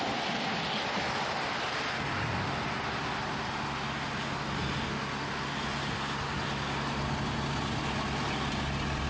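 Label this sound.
diesel engine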